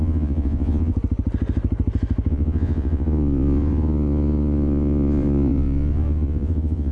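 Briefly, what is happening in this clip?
Single-cylinder 250cc dual-sport motorcycle engine running hard.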